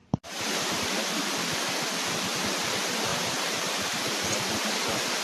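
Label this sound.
noise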